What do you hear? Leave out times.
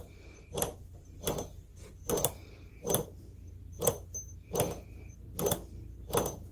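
American Bosch FX-1 magneto turned slowly by hand at its drive gear.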